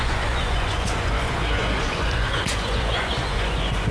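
A roundnet rally: three sharp smacks of the ball being struck, about a second in, midway and near the end, over a steady low rumble.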